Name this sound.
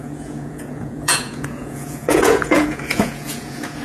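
ladle and pot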